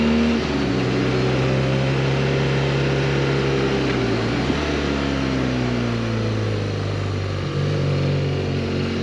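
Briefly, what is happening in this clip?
Motorcycle engine under way, with rushing wind.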